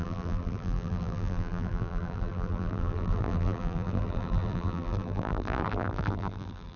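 Moving taxi heard from inside the cabin: a steady low road-and-engine rumble with wind noise, a brief cluster of knocks or rattles about five and a half seconds in, then the rumble eases off near the end.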